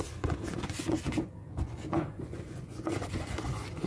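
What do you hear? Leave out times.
Stiff paper of an old wall calendar being handled, unfolded and creased into a paper bag: irregular crackles, rustles and sharp snaps of the paper, over a low steady background hum.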